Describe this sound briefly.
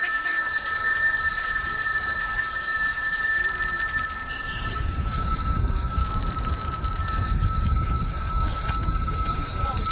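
A crowd's colour-coded handbells ringing together in a sustained, shimmering chord of several held notes.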